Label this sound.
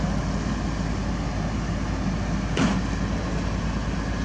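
pile driver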